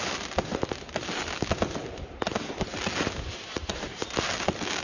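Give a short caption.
Consumer aerial fireworks going off in a rapid, unbroken barrage of bangs and crackling.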